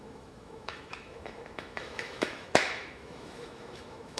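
A series of sharp plastic clicks and taps from handling the power steering reservoir cap and its loose dipstick. The loudest click comes about three seconds in, followed by a short rustle of a rag.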